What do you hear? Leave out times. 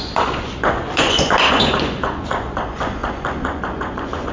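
Table tennis ball struck by rubber-faced bats and bouncing on the table during a serve and rally: sharp, light clicks.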